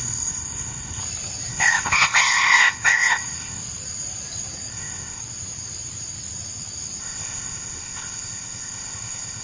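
Wild chicken rooster crowing once, about two seconds in: a short crow of a few broken notes, the middle one held, lasting about a second and a half. A steady high hiss runs underneath.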